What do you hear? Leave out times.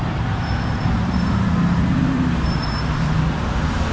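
City street traffic: a steady low rumble of car and bus engines.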